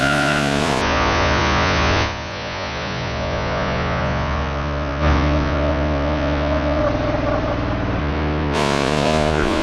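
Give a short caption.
A classic Dodge Charger's V8 accelerating hard, spinning its rear tyres. The revs climb and fall through gear changes over several short clips.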